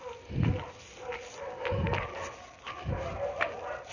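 Slow footsteps on a dirt road, three dull thuds about a second apart, with dogs barking faintly.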